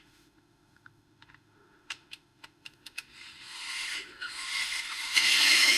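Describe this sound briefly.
Rusty two-speed enclosed breast drill being hand-cranked.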